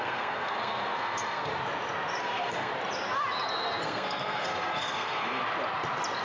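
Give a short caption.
Indoor volleyball play in a large, echoing hall: the sharp smacks of balls being hit and short high squeaks of shoes on the sport court, over a steady din of many players' and spectators' voices from several courts.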